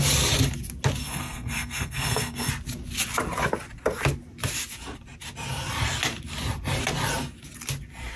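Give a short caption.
Bone folder rubbing and scraping across cardstock in short strokes, pressing hinge creases into a book case.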